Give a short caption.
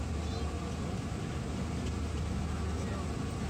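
Airliner cabin ambience: a steady low hum, with passengers' voices chattering indistinctly in the background.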